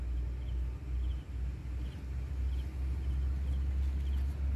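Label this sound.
rumble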